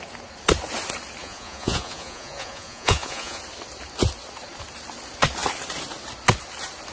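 A digging tool chopping into the ground to dig out brown tubers: four loud, sharp strikes a second or two apart, with a couple of softer knocks between.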